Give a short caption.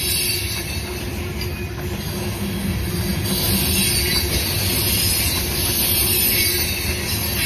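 Freight train of coal hopper cars rolling past: a steady rumble of wheels on rail with high-pitched, wavering wheel squeal throughout.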